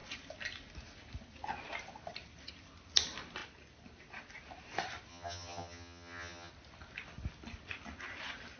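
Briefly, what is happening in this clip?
Doberman chewing and biting into a whole raw tilapia: irregular sharp crunches and clicks of teeth on the fish.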